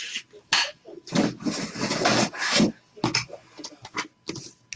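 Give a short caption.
A National Treasures basketball card box being opened and handled on a table: irregular scraping, rubbing and tapping of cardboard.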